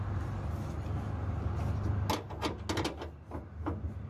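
A steady low hum, then from a little past halfway a quick run of about six sharp metallic clicks and clinks as a wrench works on bolts under a car's body.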